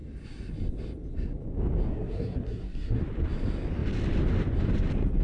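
Wind buffeting the microphone of a camera carried on a paraglider in flight: a dense low rumble that grows louder about one and a half seconds in.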